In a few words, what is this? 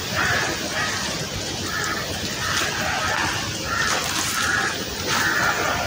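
animal call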